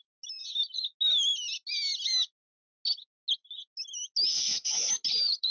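A small rodent squeaking: a run of short, high, wavering squeaks and chirps in quick bouts, the longest and loudest stretch about four seconds in, with some scratchy noise under it.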